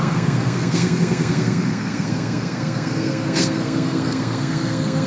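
Engines of a line of tow trucks running with a steady hum. Two short sharp clicks come about a second and three and a half seconds in.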